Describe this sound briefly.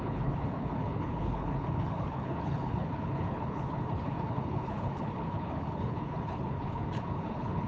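Vehicle engine idling steadily.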